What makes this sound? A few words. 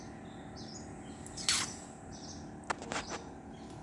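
bird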